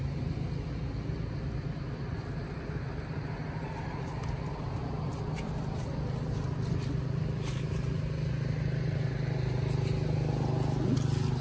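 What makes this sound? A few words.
rumble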